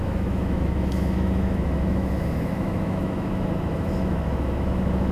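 A ferry's engine running steadily at cruising speed, a low, even drone with a steady rush of noise over it.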